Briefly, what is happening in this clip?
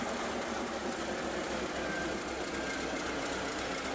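ČSD class T 678.0 diesel locomotive running, its engine steady with a low rumble as it rolls slowly past on station tracks.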